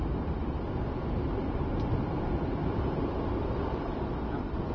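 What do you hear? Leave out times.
Strong wind buffeting the microphone: a steady, loud, low rumble.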